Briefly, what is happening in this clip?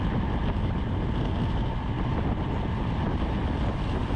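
Wind rushing over a GoPro's microphone on a bicycle racing at speed, a steady low roar with a faint steady whine on top.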